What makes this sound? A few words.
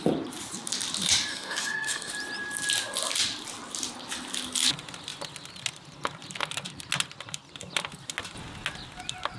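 wood fire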